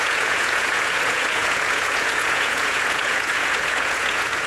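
A large congregation applauding: dense, steady clapping from many hands.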